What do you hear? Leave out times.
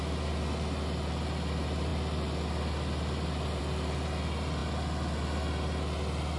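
New tractor's engine running steadily under load as it pulls a tined tillage implement through the soil during its running-in. The engine note holds an even pitch and level, with no revving or gear changes.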